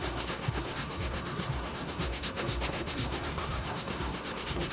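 A cloth rubbing over the leather of an old Wilson A2000 XLC glove in quick, even back-and-forth strokes, wiping dirt and stains off the leather with cleaner.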